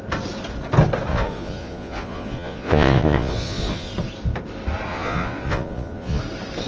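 Handling and rustling noises as a padded jacket is adjusted, with scattered light knocks and one loud thump about two and a half seconds in.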